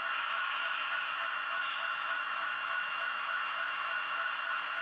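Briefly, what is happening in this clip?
HO scale model diesel locomotives running along the track, giving a steady whine and buzz with a faint hiss.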